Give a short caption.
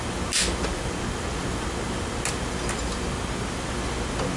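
Sharp clicks of front-panel switches on rack-mounted studio processors being pressed one unit at a time.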